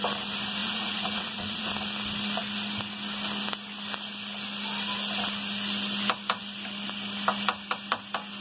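Sliced potatoes and bacon sizzling in a skillet as they fry, with a steady low hum underneath. A spatula knocks and scrapes against the pan several times in quick succession about two-thirds of the way through.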